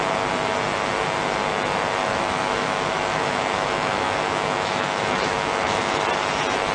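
Steady faint hiss with a low hum underneath: the background noise of a live broadcast audio feed with no commentary.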